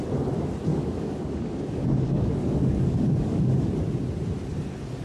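Steady rain with low thunder rumbling, the rumble swelling twice in the middle while the whole storm slowly fades.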